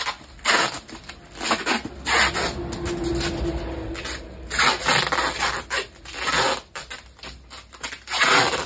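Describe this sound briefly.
Packing tape being pulled off its roll in a run of short, noisy rips and wound around plastic-wrapped parcels.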